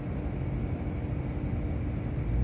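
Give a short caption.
Steady low rumble and hiss of outdoor night ambience.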